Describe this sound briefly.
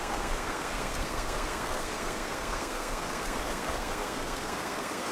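Small mountain stream rushing over rocks in a white-water riffle: a steady wash of moving water.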